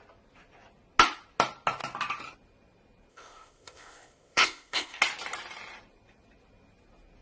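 Small glass Christmas ornaments knocked about by a cat's paw, clinking and clattering against each other and the wooden tabletop in two bursts of sharp clinks, about a second in and again about four and a half seconds in.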